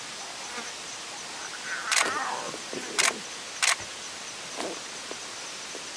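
Lion cubs giving short, sharp squeals and spitting calls as they jostle for a teat on a suckling lioness. Three quick calls come about two, three and four seconds in, the first with a falling squeal, then a fainter one near the end.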